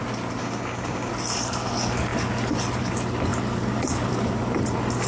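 Coconut milk and vegetables simmering faintly in a pan, with scattered small crackles over a low steady hum. A sharp knock sounds once about four seconds in, with a smaller one shortly after.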